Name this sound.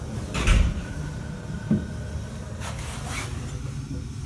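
knocks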